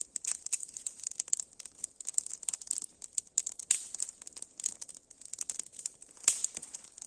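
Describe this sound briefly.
Small wood campfire crackling, with dense irregular pops and a few louder sharp snaps scattered through.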